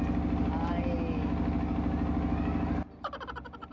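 An engine idling steadily with a low, even throb, faint voices over it. About three seconds in it cuts out abruptly, and a brief thinner sound with a quick ticking rhythm takes its place.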